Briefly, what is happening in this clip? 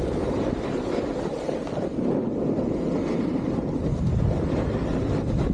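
Snowboard sliding at speed over groomed piste snow: a steady rushing scrape mixed with wind on the microphone.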